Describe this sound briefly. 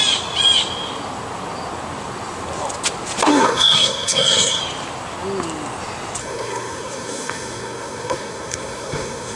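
Tennis balls struck on the serve by a ProKennex Black Ace racket.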